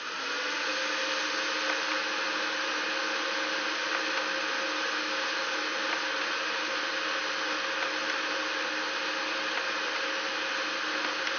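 Small computer-style fan of a Handy Heater Pure Warmth ceramic space heater, switched on with a click. It spins up over about a second, then runs steadily with an even whir and a faint steady whine.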